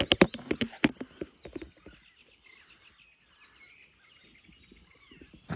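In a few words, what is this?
birds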